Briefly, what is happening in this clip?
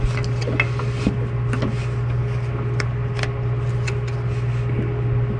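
Small clicks and rustles of a hand fitting a plastic PTO switch and its wiring connector into a metal bracket.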